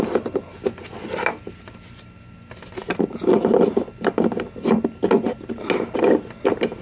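Wooden burr puzzle pieces clacking and scraping against each other as the last piece is worked into place, with a quieter lull about one and a half seconds in before a busy run of knocks.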